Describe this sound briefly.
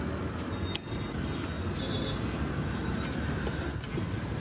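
Street traffic: a steady rumble of engines with short vehicle horn toots here and there.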